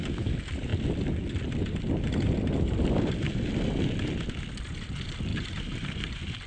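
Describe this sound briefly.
Wind noise on a handheld phone microphone during a bicycle ride.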